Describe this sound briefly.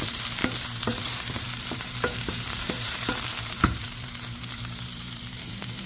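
Sliced onion and carrot sizzling in a stainless steel skillet, stirred with a spatula that scrapes and taps against the pan, with one sharper knock late on.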